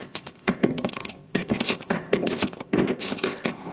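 Hand ratchet with an extension clicking in uneven runs of quick clicks as a fine-thread bolt is wound in a little at a time.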